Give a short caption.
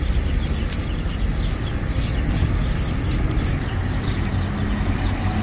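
Wet, sticky clicks and squelches of hands pressing a ground-meat and rice mixture closed around a filling to shape a stuffed meatball, over a low steady hum.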